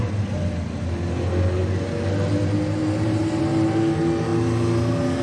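Vehicle engines running steadily at low speed, with one engine's pitch rising slightly about one and a half seconds in.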